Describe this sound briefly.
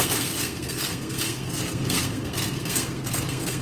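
Wire shopping cart being pushed over a tile floor, its basket and wheels rattling.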